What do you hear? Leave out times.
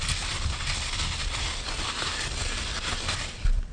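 Dry sand-and-cement blocks and gritty sand crushed and crumbled by hand: scattered crunches and trickling grit.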